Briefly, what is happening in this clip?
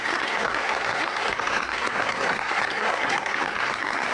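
Audience applauding, many hands clapping at an even, steady density.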